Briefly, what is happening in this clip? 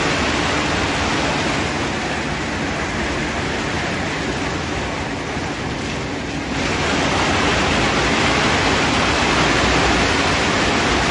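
PET bottle label remover machine running with a load of plastic bottles churning inside its studded drum: a dense, steady clatter-hiss.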